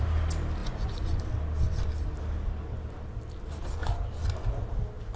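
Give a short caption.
A cleaver chopping whole frogs, bone and all, on a wooden chopping board: irregular heavy thuds with a few sharper knocks.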